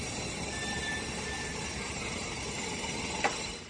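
Corrugated metal roll-up door rolling up with a steady rattle. There is a sharp knock about three and a half seconds in, and the rattle stops just before the end as the door reaches the top.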